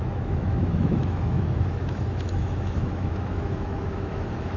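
Steady low rumble of distant engines under even outdoor background noise, with a few faint ticks about two seconds in.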